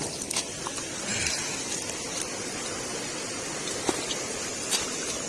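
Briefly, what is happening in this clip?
Steady rushing of a shallow river flowing over rocks, with a few scattered light clicks.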